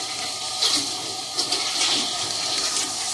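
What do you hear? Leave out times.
Toilet flushing.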